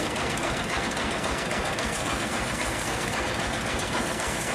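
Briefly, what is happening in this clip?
Sawmill band saw running steadily with a fast low pulse, its blade cutting slabs from a jamblang (Java plum) log on the rolling carriage, with repeated stretches of hissing as the cuts go through.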